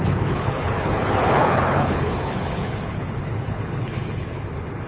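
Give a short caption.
Low rumble of road traffic, slowly fading.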